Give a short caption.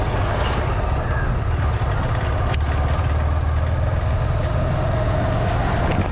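A moving vehicle, heard from on board: a steady low rumble of running noise with a faint whine that drifts slowly up and down in pitch.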